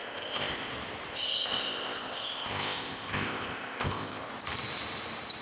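Basketball play on an indoor court: a ball bouncing and repeated short high-pitched squeaks from sneakers on the floor.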